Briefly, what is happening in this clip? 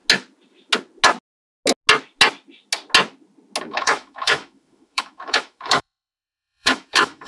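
Small metal magnetic balls clicking as they snap onto a slab of magnetic balls.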